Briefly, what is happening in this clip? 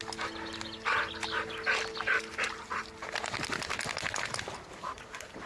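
A dog digging and rooting in wet mud with its paws and nose.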